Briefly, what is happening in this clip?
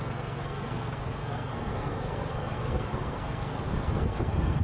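Steady vehicle and road noise: a low rumble.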